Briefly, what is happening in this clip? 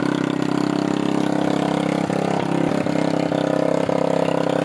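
Old 45 hp black diesel oil engine being started, with a small motorcycle-type starter engine running beside it. Loud and steady.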